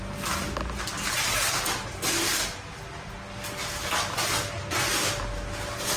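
Paper rustling and crinkling in irregular bursts as white paper is pulled out of a gift bag.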